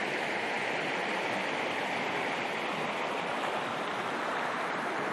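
A river stream running steadily: a constant rushing of flowing water.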